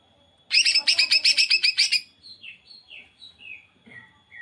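Female green leafbird (cucak ijo) singing: a loud, rapid-fire burst of about ten sharp, ringing notes lasting about a second and a half, then a run of softer, downward-sliding notes that step lower in pitch.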